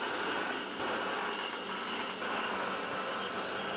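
Steady machine noise from a rotary bottle turntable running, with a few brief high clinks of amber glass bottles knocking together on its table.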